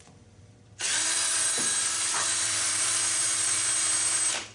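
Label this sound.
power saw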